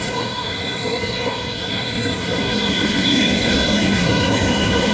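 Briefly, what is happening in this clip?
Long freight train of tank cars, boxcars and autoracks rolling past, wheels rumbling and clattering on the rails, with a steady high-pitched squeal of steel wheels against the rail throughout.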